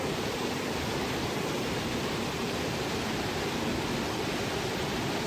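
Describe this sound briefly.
A mountain torrent of whitewater rushing over boulders: loud and steady.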